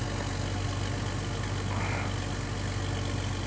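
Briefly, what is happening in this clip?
Jeep YJ's engine idling steadily at the tailpipe, warming up shortly after a cold start in sub-zero cold.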